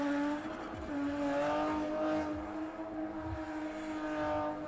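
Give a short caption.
Car engine revved hard and held high while the car spins doughnuts, its pitch dipping and climbing again several times, with the hiss and squeal of wheelspinning tyres.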